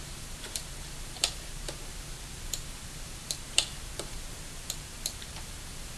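Light clicks of a computer mouse and keyboard, about ten at uneven intervals, over a low steady hum.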